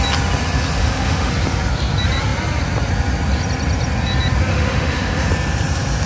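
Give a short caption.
Two small folding toy camera drones (M3 Max and F198) hovering, their propellers making a steady whir.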